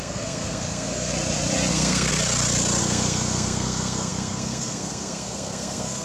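A motor vehicle's engine hum passing by, swelling to a peak about two and a half seconds in and then easing to a steady drone.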